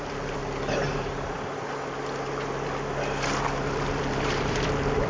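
Sailing yacht under engine power: its engine drones steadily under a rush of wind and water noise.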